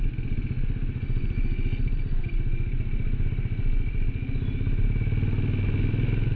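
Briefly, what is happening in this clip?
Small engine running steadily at a constant speed, with some rattling over it.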